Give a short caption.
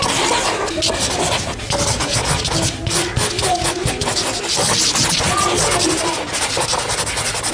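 Broad chisel tip of an alcohol marker rubbing across drawing paper in many short, repeated strokes.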